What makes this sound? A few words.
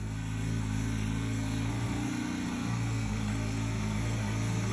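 motorcycle engine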